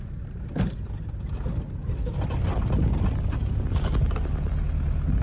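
Car driving on a sandy dirt street, heard from inside the cabin with the side window down: a steady low engine and road rumble that grows louder about two seconds in, with one sharp click about a second in.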